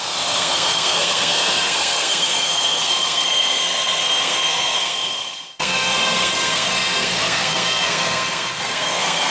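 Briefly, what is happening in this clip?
CNC router's spindle motor running at high speed with a steady whine.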